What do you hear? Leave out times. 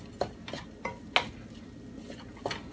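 Wooden spatula stirring and tossing fried rice in a frying pan.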